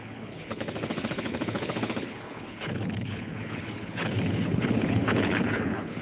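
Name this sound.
machine gun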